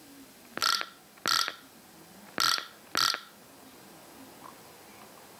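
TA-1/PT sound-powered field telephone signalling an incoming call: four short buzzes in two pairs, picked up right at the handset.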